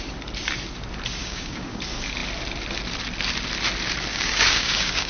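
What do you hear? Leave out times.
Aerosol spray-paint can hissing, first in several short squirts.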